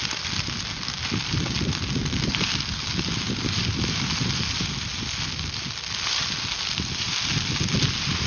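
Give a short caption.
Yakisoba noodles with horumon (offal) sizzling in a frying pan while being turned with tongs.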